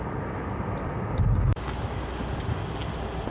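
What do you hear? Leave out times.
Indistinct distant voices.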